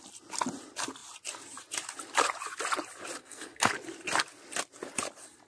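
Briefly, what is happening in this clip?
Wet mangrove mud and shallow water squelching and sloshing.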